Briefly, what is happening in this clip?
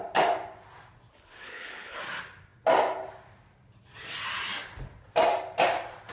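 Drywall knife working joint compound: short, sharp metal scrapes with a brief ring, many coming in quick pairs.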